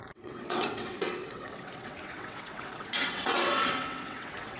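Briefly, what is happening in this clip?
A metal ladle scrapes and clinks against a metal kadhai while stirring a thick curry, in scattered knocks and scrapes throughout.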